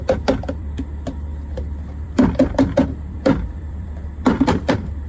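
Clear plastic food container rapped against a plastic bucket to knock the last kitchen scraps out: sharp plastic clicks and knocks in quick clusters of three to five, about a second apart.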